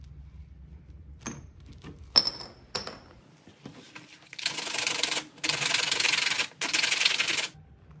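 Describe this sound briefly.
A few sharp clicks and taps of small plastic discs being handled on a cutting mat.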